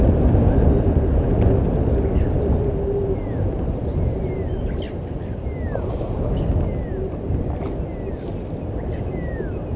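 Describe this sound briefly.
Dusk bush ambience at a waterhole, from night insects and frogs.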